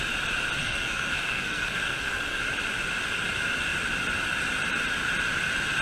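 Small go-kart engine (Predator 212 single-cylinder) running as the kart drives toward the camera: a faint, steady drone under hiss, growing slightly louder near the end.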